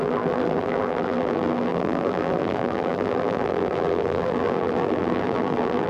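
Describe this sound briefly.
Light aircraft's piston engine and propeller droning steadily in flight, heard from inside the cabin.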